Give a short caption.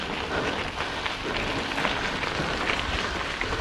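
Mountain bike rolling over a loose, stony trail: the tyres crunch gravel in a dense, steady patter of small clicks and crackles.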